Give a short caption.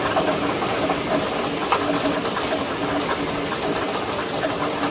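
Steady rain hiss during a thunderstorm.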